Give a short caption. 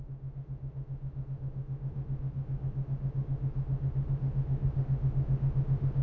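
A low, pulsing drone that fades in from silence and grows steadily louder, with a rising hiss building above it.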